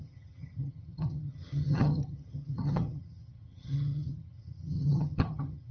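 Polarizing filter in its graduated ring mount being turned by hand: a series of low rubbing and bumping handling sounds, with a couple of sharp clicks near the end.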